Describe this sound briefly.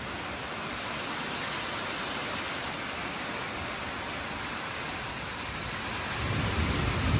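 Heavy rain falling steadily.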